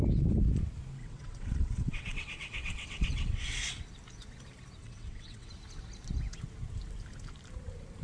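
Ducklings peeping in a short rapid series about two seconds in, ending in a brighter call near four seconds. A low rumble is loudest in the first second and fades to faint low knocks.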